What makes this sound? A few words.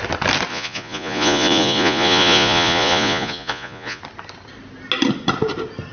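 glass jar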